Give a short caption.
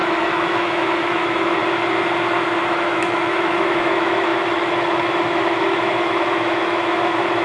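Electric shop machinery running steadily: a constant motor hum with a steady whine over a rushing hiss, starting abruptly.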